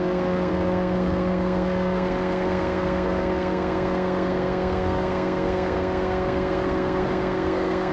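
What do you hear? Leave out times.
Motorcycle engine running at a steady cruising speed, its pitch holding nearly constant, under a constant rush of wind and road noise.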